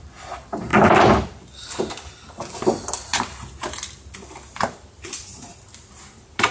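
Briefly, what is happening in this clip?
Long wooden boards knocking and scraping against each other as one is laid down on top of a plank on sawhorses.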